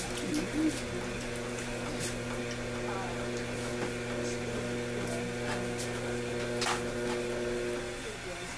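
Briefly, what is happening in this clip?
Electric potter's wheel motor running with a steady low hum and a few steady higher tones while clay is centered on the spinning wheel head.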